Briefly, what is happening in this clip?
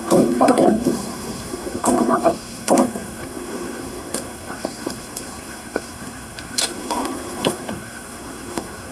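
Scattered small metallic clicks and taps as pliers grip and turn a steel nut on the lathe's threaded tool-post stud, with quiet gaps between. The nut is being forced onto the stud until it jams.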